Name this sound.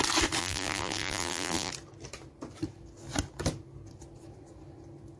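trading cards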